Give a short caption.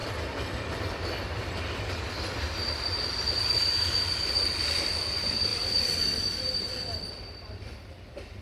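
A locomotive-hauled passenger train rolls past, its steel wheels running over the rails with a steady rumble and irregular clacks at the rail joints.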